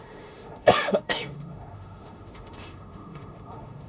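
A person coughing twice in quick succession, two short, sharp coughs about half a second apart.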